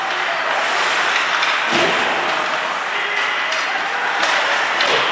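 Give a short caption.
Ice hockey being played in an indoor rink: a steady scrape of skates on the ice, with frequent sharp clacks and thuds of sticks and puck hitting each other and the boards, and scattered shouts from players.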